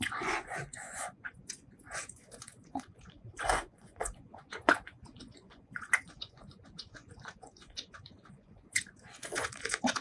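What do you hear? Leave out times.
Close-miked eating: biting and chewing spicy, sauce-coated enoki mushrooms and seafood, with irregular mouth smacks and crunches.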